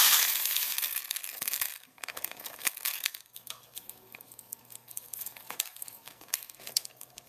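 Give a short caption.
Candy wrappers crinkling: foil and plastic candy packaging being handled and opened.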